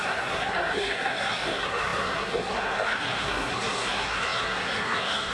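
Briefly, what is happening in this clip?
Saab JAS 39 Gripen fighter's single jet engine running at low power as the jet taxis past: a steady, even jet noise with a constant whine. Voices from the crowd come and go over it.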